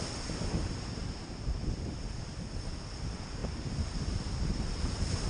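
Small waves breaking and washing up a beach, with strong wind buffeting the microphone in a steady rumble and hiss.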